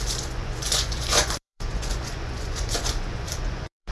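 Crinkling and rustling of a foil trading-card pack being handled and torn open by hand, loudest about a second in. The sound cuts out to silence twice, briefly.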